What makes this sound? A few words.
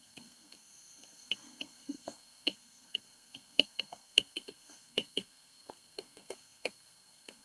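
stylus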